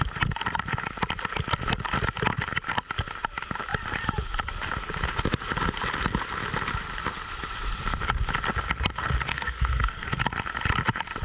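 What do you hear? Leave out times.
Waterfall's steady rush of falling water, loud and unbroken, with a low rumble and constant splashing crackle.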